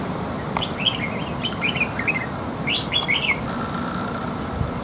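Red-whiskered bulbuls singing: several quick runs of short, chirpy notes in the first three and a half seconds.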